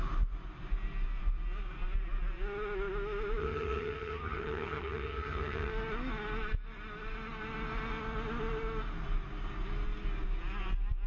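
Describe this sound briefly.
Motocross bike engine heard onboard, first quieter with engine notes falling in pitch.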